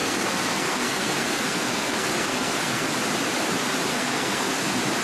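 A steady, even hiss of rushing noise that holds the same level throughout.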